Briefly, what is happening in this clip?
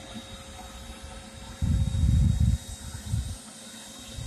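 Wind buffets the microphone in uneven gusts of low rumble. Beneath it runs a steady hissing drone from a swarm of robbing honey bees flying around the cutout.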